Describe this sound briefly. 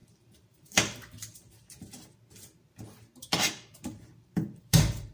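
Kitchen knife chopping garlic cloves on a cutting board: an irregular run of sharp knocks, with a few heavier thuds among them.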